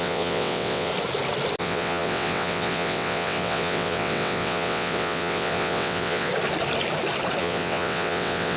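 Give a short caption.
Shallow rocky river flowing, a steady rush of water trickling and splashing over boulders.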